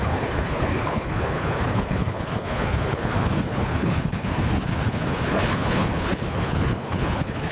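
Wind buffeting the microphone of a camera on a moving motor scooter: a steady, dense low rumble.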